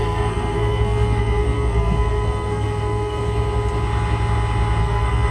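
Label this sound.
linear actuator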